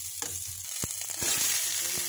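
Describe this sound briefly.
Garlic, ginger and onion sizzling in hot oil in a stainless steel pot, with a metal spoon knocking and scraping against the pot.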